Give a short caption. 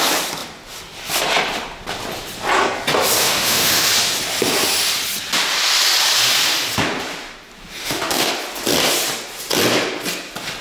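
Cardboard flat-pack boxes being handled and torn open: rustling and ripping of cardboard, with scrapes and knocks as the boxes and a cabinet panel are moved about on a tiled floor.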